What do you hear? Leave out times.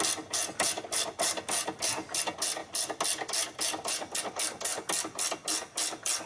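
Hand ratchet clicking rapidly as it tightens a sway bar end link nut.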